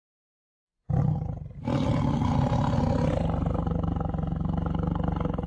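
Tiger roaring: a short roar about a second in, then a long rough roar of about four seconds that breaks off near the end, where a steadier call begins.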